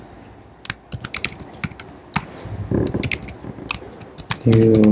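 Typing on a computer keyboard: a run of quick key clicks as code is entered, followed near the end by a short steady hum.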